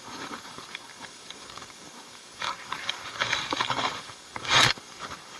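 Close handling noise as a hooked largemouth bass is unhooked by hand: irregular scraping, rustling and small ticks, busiest a little past the middle. One sharp, loud knock about four and a half seconds in.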